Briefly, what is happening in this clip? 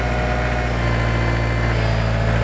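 Kubota compact tractor's diesel engine running steadily while its loader holds up a heavy log.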